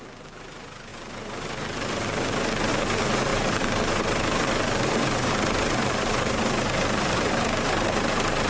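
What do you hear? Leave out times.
Search-and-rescue helicopter, an AgustaWestland AW139, hovering low over the ship's deck during a winch lift.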